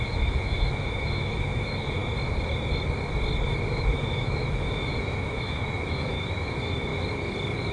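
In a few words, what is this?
crickets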